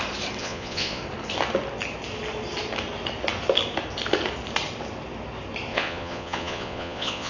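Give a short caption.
Close-miked eating sounds: two people chewing and biting into spicy fried chicken and noodles, with irregular wet smacks and clicks.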